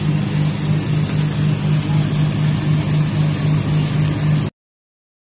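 A steady mechanical hum: a low drone pulsing about four times a second over a hiss, which cuts off suddenly near the end.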